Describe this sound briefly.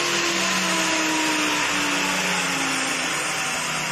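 Table saw motor and blade whirring at speed.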